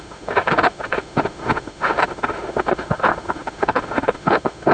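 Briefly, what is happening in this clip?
Sped-up timelapse audio of someone working in a room: a fast, irregular jumble of short clicks, knocks and scrapes from handling cables, tools and equipment.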